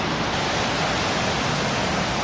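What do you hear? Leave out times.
Rushing water of a rocky mountain stream, a steady, unbroken noise.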